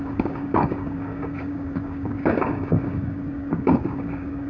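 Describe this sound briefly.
Tennis rallies in an indoor hall.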